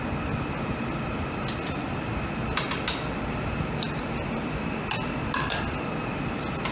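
Small glass sample vials clicking and clinking as they are handled and set down on a lab bench: a scatter of short sharp clinks, the loudest two close together more than halfway through. Under them runs a steady hum with two faint high tones.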